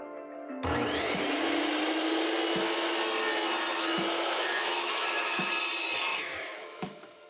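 Sliding compound miter saw cutting fiber cement (Hardie board) siding. It spins up about a second in, runs loud and steady through the cut for about five seconds, then winds down.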